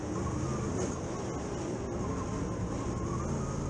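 Dirt super late model race car's V8 engine running hard, heard from inside the cockpit, its revs rising and falling, with other race cars running close by.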